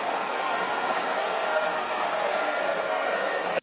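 A large stadium crowd cheering, heard as a steady, dense din that cuts off abruptly near the end.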